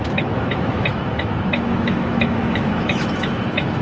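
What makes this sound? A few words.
turn indicator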